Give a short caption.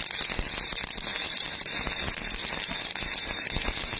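Stick welding arc crackling and sizzling steadily while a horizontal fillet weld is run on rusty steel plate, with a constant stream of tiny spatter pops.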